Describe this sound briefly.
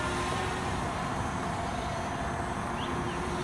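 MJX Bugs B7 brushless quadcopter hovering and drifting low, its propellers a steady hum whose pitch shifts slightly as it moves.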